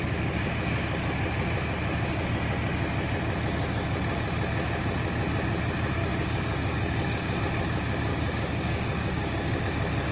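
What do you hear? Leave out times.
GE diesel-electric locomotive of the Thai railways' GEK class idling steadily while standing still, a constant low engine rumble with no change in speed.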